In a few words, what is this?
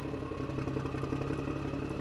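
engine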